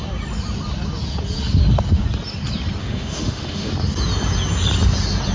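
Many birds chirping and calling in quick short notes over a low steady rumble, with a single thump about one and a half seconds in.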